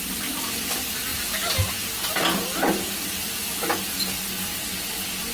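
Chopped onions, tomatoes, peppers and beef frying in oil in a shallow nonstick griddle pan: a steady sizzling hiss, with a few short, sharp clicks in the middle.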